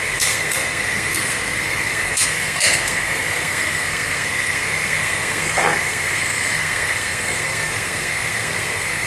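Sliding table saw running steadily with a constant whine and hum, the blade spinning without cutting, while pieces of wood are handled on the table with a few sharp knocks, the loudest two about two and two and a half seconds in.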